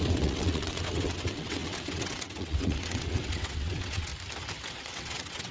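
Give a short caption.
Rain pattering on the forest foliage and ground, many fine drops.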